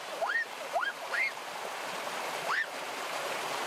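Rocky stream rushing over a small cascade, a steady wash of water noise. Over it come several short rising calls, bunched in the first second and a half with one more near three seconds.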